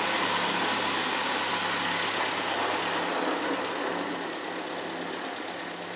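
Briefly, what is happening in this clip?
Mitsubishi Chariot car engine running at a steady low speed as the car pulls out of the garage, the sound fading as it moves away.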